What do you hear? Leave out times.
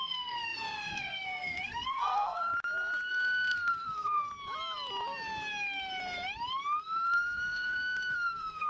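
Police siren on wail, its pitch rising quickly, holding briefly.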